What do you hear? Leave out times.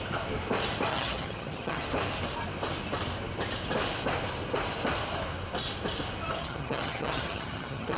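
Container flat wagons of a freight train rolling past, their wheels clacking over the track in an uneven run of sharp clicks over a steady rumble.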